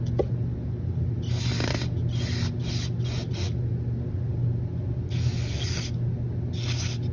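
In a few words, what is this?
aerosol spray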